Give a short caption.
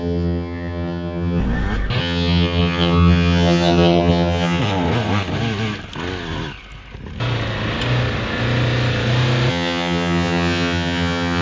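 4WD vehicle engines running under load off-road.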